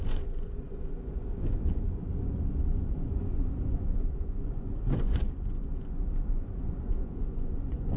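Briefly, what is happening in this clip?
Honda kei car driving on the road: a steady low rumble of engine and tyres.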